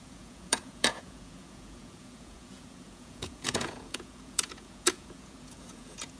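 Light clicks and taps of small plastic miniature kitchen pieces being handled: a toy cutting board set down on the counter, then a toy knife taken off its wall rail. About eight separate clicks, with a quick cluster in the middle.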